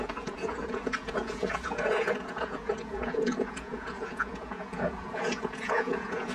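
Wet mouth sounds of eating a soft, jelly-like block coated in chili sauce: sucking and slurping at it between the lips, with many short smacking clicks and squelches as it is chewed.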